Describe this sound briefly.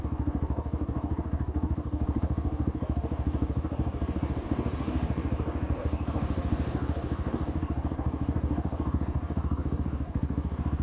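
Apollo 250cc dirt bike's single-cylinder four-stroke engine idling steadily with the bike at a standstill.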